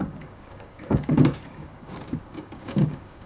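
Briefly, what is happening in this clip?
Plastic parts knocking and thunking in irregular single hits as they are handled and fitted into the filler opening of a 50-litre black polyethylene tank.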